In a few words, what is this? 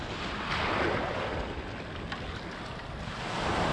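ocean waves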